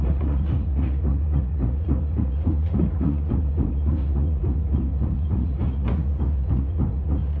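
Diesel railcar running slowly into a station, heard inside the cab: a steady low engine drone with frequent clicks and rattles from the wheels and car body.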